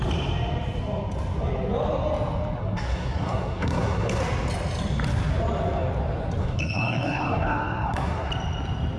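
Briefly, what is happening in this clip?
Badminton rally in an echoing sports hall: rackets striking the shuttlecock and feet landing on the wooden court floor in quick irregular sharp hits, with short high-pitched squeaks of shoes on the floor between them.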